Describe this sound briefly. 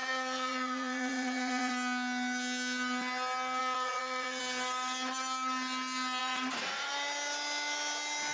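Corded Rockwell oscillating multi-tool running with a steady buzzing whine while its blade scrapes along the edge of a pickup's rear window opening.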